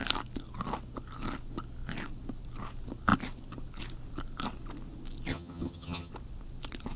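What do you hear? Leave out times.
Close-miked ASMR chewing of crunchy food: an irregular, continuous run of crisp crunches and bites.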